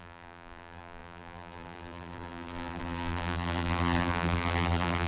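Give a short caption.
Class 801 Azuma electric train running through the station at speed on wet track.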